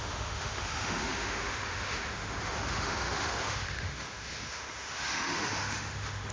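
Surf washing onto a sandy beach, swelling and falling, with one wave rushing in about three seconds in and another near the end. Wind rumbles on the microphone.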